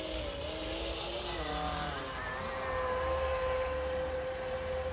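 Radio-controlled model boat motor whining across the water. Its pitch wavers at first, then holds a steady note from about halfway through.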